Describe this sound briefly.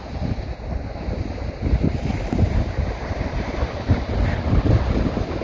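Wind buffeting the microphone in irregular gusts, over a low steady rush of sea surf.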